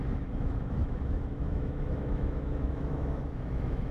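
BMW R 1250 GS boxer-twin engine running steadily at cruising speed, with wind rush over the bike's microphone.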